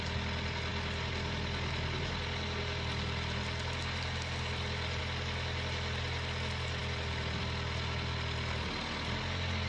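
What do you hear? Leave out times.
John Deere four-cylinder diesel engine of an Elgin Pelican street sweeper idling steadily.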